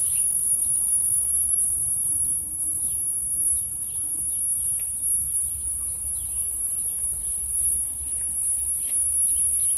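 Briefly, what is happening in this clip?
A steady, high-pitched insect buzz from the trees, pulsing without a break.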